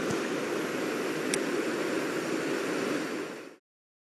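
Steady background noise with two faint clicks, cutting off abruptly near the end.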